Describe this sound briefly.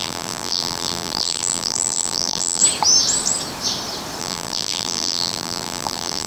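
Small songbirds chirping busily: many short, high calls in quick runs, some falling in pitch, going on throughout.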